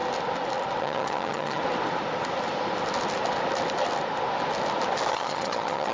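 Road bike riding noise heard through a bike-mounted action camera: a steady rush of wind and tyre rumble, with frequent light ticks and rattles.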